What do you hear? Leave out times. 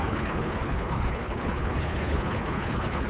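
Steady rain falling on a sheet-metal roof: an even hiss with scattered sharp ticks of single drops.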